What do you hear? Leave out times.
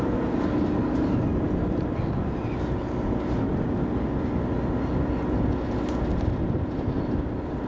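Charter boat's engine running with a steady drone.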